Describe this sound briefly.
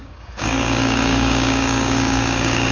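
Ryobi 18V cordless tire inflator running with a steady mechanical drone as it pumps air into a bucket-and-PVC aircrete foam generator.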